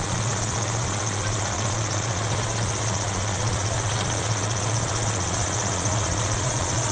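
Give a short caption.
Heavy engines running steadily, a low hum with a constant high hiss over it.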